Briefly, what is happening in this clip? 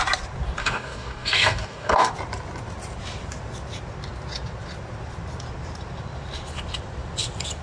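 Scattered light clicks, taps and plastic crackles from hands handling a plastic drink bottle, wooden skewers and scissors on a table.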